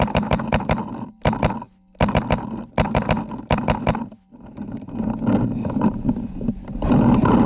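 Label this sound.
paintball marker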